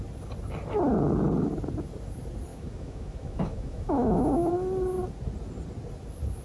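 Ragdoll cat giving three short, low meows: a falling one about half a second in, then two longer ones, halfway through and near the end, that rise and then hold a steady pitch.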